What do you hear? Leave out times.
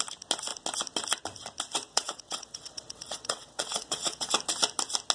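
A deck of Romance Angels oracle cards being shuffled by hand: a quick, dense clicking and flapping of cards.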